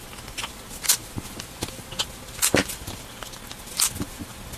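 Sharp clicks of hard plastic from small battery cases and a battery charging hub being handled and set out: one about a second in, two in quick succession near the middle, and one near the end.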